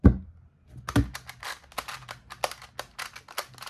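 Qiyi Rubik's Clock being speedsolved: a rapid, uneven run of small plastic clicks as its pins are pushed and its dials turned, following a single knock just after the start.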